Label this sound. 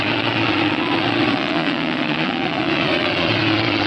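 tractor engine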